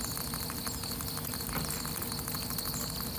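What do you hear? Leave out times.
Crickets chirping in a steady, rapid pulsing chorus over a low steady hum.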